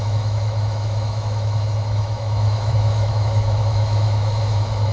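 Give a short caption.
A truck driving through town, heard through an action camera mounted on its hood.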